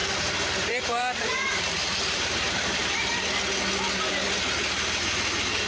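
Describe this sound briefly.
Tractor engine running steadily close by, a loud continuous drone.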